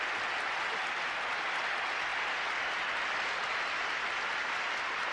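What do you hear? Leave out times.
Large audience applauding in a standing ovation, steady and unbroken.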